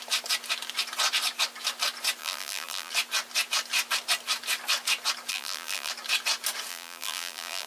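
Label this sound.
emery cloth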